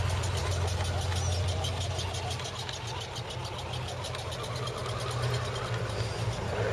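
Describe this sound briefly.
Small electric motors and geared drivetrains of radio-controlled scale crawler trucks running as the trucks creep across a concrete slab.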